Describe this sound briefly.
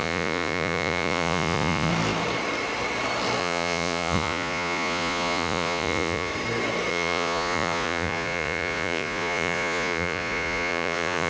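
Dyson Ball Animal upright vacuum cleaner running steadily with a high whine over rushing air while it is pushed back and forth over carpet and a rug.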